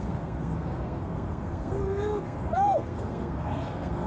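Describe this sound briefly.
Steady outdoor background hiss with a few faint, distant voices calling out.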